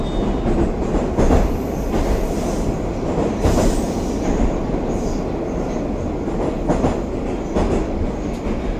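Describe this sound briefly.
Cabin noise of a Moscow metro 'Oka' train running through a tunnel: a steady rumble of wheels on the rails, with occasional louder knocks at irregular intervals.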